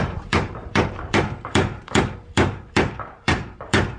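Hammer striking the lip of a Lexus IS200's steel front fender from inside the wheel arch: a steady run of about ten blows, a little over two a second. The fender lip is being hammered over (rolled) to make room for the tyre.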